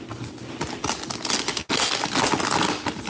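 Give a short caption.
Foil wrapper of a Panini Revolution basketball card pack torn open and crinkled by hand. After a few soft knocks.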